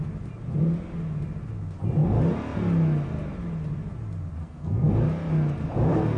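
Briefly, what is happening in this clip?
Jaguar XK 4.2 V8 engine running through Supersprint aftermarket rear mufflers, heard from inside the cabin. The revs rise and fall several times, with a few quick upward sweeps in pitch.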